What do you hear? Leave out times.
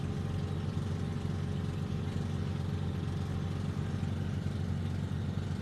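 Engine of a motorized outrigger boat (bangka) running steadily under way: a constant, even drone.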